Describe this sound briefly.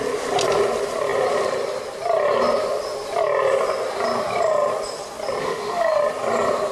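Fallow deer bucks groaning in the rut.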